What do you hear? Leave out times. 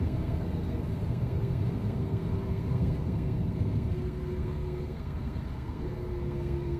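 2007 VW Jetta driving, heard from inside the cabin: engine running at a steady speed over road rumble, its pitch drifting slowly down, on a road test of a freshly replaced 09G six-speed automatic transmission valve body.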